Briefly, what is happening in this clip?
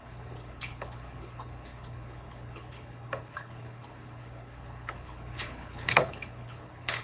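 Scattered sharp clinks and clicks of a metal fork against a glass bowl as ceviche is scooped out.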